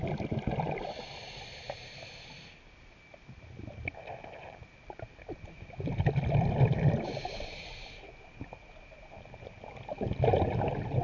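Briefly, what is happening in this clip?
Scuba diver breathing through a regulator underwater, in a regular cycle. A short hiss of each inhale through the regulator alternates with a longer rush of bubbling exhaust bubbles, about five breaths in all.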